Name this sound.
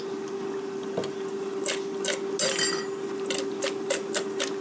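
mixing bowl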